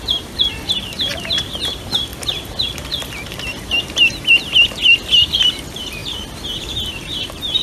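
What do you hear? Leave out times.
Ducklings and a chick peeping.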